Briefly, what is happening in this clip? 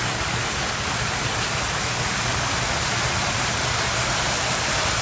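Steady rush and splash of water: a shallow landscaped stream running over rocks, giving way to an artificial rock waterfall pouring into a pool.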